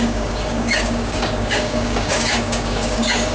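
Short high squeaks at irregular intervals, about two a second, from a squeaky potter's wheel, over a steady low hum.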